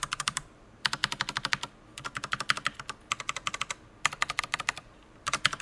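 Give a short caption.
Akko 3087 V2 DS Ocean Star mechanical keyboard with Akko V2 switches being typed on fast, in runs of keystrokes broken by brief pauses.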